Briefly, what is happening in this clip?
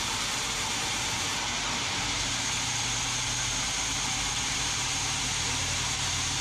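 Large sawmill band saw running and cutting lengthwise through a big mahogany log: a steady motor hum under the continuous hiss of the blade in the wood.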